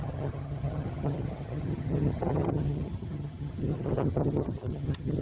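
Wind buffeting a phone microphone, a steady low rumble, with louder irregular noises about halfway through and again near the end.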